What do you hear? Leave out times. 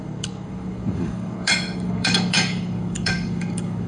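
Metal cutlery clinking against a plate as food is cut and eaten.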